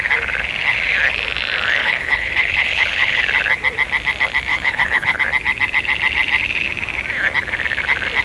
Sarnów, Poland - Stawy Sarnów (binaural)
evening tumult of water zoo.
frogs
26 May 2016, 21:01